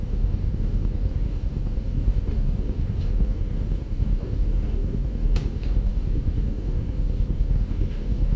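A man chewing a mouthful of slightly tough turkey with cranberry sauce over a steady low room hum. One sharp click comes a little past halfway, with a few fainter ticks around it.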